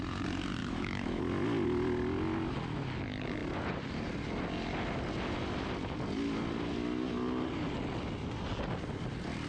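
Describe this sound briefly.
Yamaha YZ450FX's 450 cc single-cylinder four-stroke engine heard from on board the bike under hard riding. Its pitch rises and falls over and over as the rider accelerates and backs off through the track's turns.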